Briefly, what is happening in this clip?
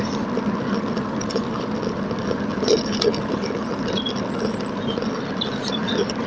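Steady road and wind noise from a bicycle riding along a street, played at double speed.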